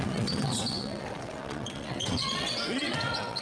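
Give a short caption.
Basketball game in a gymnasium: a ball dribbling and bouncing on the hardwood court under many voices calling and shouting, all echoing in the large hall.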